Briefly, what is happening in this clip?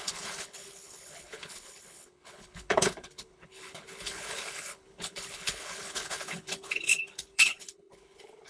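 Hand tools working: irregular metallic clinks and knocks, a few of them sharp and loud.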